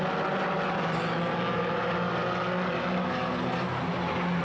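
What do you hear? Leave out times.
A pack of four-cylinder stock cars racing on a short oval track, several engines at once rising and falling in pitch as they accelerate down the straights and lift for the turns. The sound is loud and continuous.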